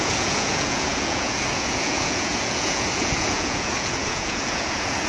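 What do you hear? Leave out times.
Sea waves washing steadily at the shore.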